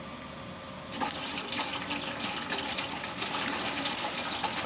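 Water poured from an upturned plastic bottle into a large aluminium steamer pot, splashing into the wine and vinegar already in it; the pouring starts about a second in and keeps going irregularly.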